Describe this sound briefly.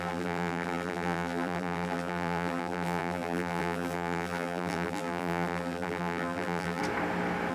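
Steady mechanical hum with several fixed tones over a soft hiss, and a scattering of faint, sharp, very short ticks.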